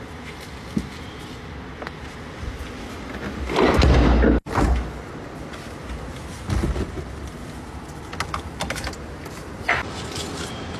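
Freezer door and handling noises: scattered light clicks and knocks, with one loud, brief rumbling bump about four seconds in that cuts off suddenly.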